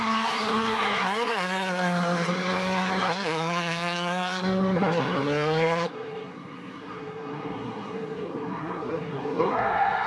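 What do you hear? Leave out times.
Drift cars sliding sideways, engines revving up and down with tyres squealing.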